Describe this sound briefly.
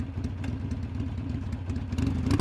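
A motorcycle engine running steadily.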